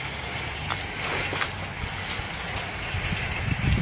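Wind buffeting the microphone: a low, irregular rumble that gusts stronger near the end, with a few faint clicks.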